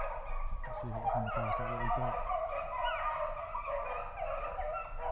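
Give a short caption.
A pack of beagles baying as they run a rabbit's trail, many voices overlapping without a break.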